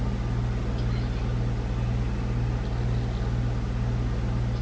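Steady low background hum, with nothing else heard.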